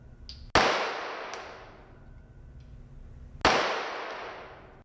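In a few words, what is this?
gunshot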